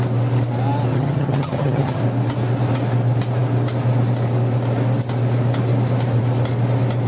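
Dough roller machine running with a steady hum as a slab of bread dough is fed between its two rollers.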